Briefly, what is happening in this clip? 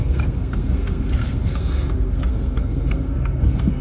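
Car cabin noise while driving on snow- and slush-covered roads.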